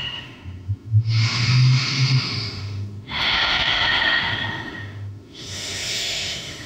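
A woman's audible, steady breathing during a yoga pose: three long breaths of about two seconds each, with short pauses between them.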